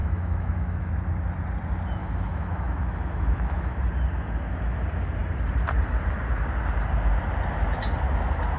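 Steady outdoor background noise: a low rumble and even hiss like distant traffic, with a few faint high chirps near the middle and a couple of brief clicks.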